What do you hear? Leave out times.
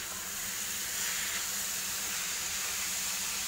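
Grated beetroot frying in ghee in a pan over a high gas flame: a steady sizzle as its moisture cooks off.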